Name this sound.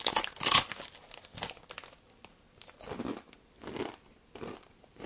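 crunchy food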